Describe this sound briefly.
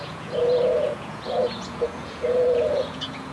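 A dove cooing.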